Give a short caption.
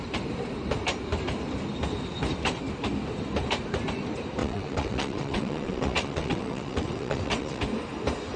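Narrow-gauge diesel train.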